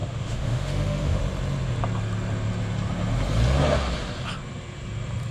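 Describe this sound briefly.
Mitsubishi Pajero iO's engine revving up and down repeatedly as it works up a rutted dirt climb.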